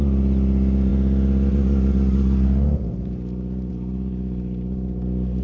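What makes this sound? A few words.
motorcycle engine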